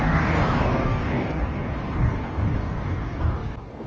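A car passing on the street, its tyre and engine noise loudest at first and fading away over a few seconds; the sound drops off abruptly shortly before the end.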